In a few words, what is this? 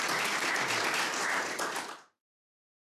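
audience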